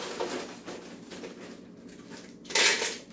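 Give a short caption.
Containers and other items being shifted about on the shelves of an open refrigerator: quiet rustling and knocking, broken by four sharper clatters, the first with a brief ring like glass or hard plastic.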